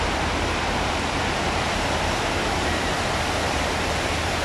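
Steady hiss of water splashing from an indoor fountain jet, with a low steady hum beneath.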